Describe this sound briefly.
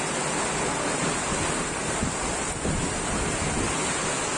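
Heavy Kalbaishakhi (nor'wester) downpour pouring steadily onto a road, an even, unbroken hiss of rain.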